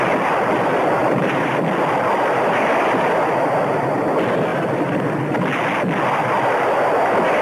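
A truck's engine running steadily as it drives, heard as an even, unbroken rumble.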